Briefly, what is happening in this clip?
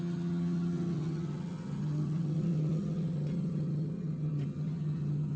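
Yamaha Y15ZR's 150 cc single-cylinder four-stroke with a cut-down stock exhaust, run on a Dynojet chassis dyno.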